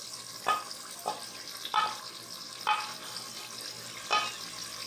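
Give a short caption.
A wooden spoon scrapes and taps against a frying pan as a thick paste of fried yogurt, nuts and ginger-garlic is scraped out into a pot of chicken korma. The korma sizzles steadily underneath.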